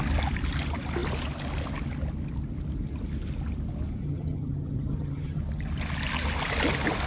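Low, steady rumble of wind and choppy sea at a rocky shoreline, with a brief louder rush of noise and a few clicks about six and a half seconds in.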